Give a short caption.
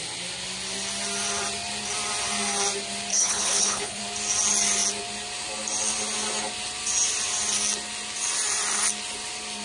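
Handheld rotary carving tool with a spiked carbide rasp burr running, its motor whine shifting pitch as the speed changes, with repeated rasping bursts as the burr cuts into a small piece of resinous pine.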